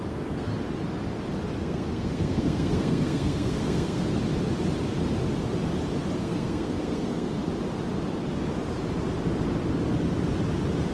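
Ocean surf breaking on a beach: a steady rush of waves and whitewater, getting a little louder about two and a half seconds in.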